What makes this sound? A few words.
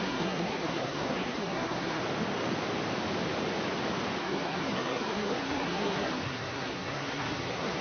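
ocean waves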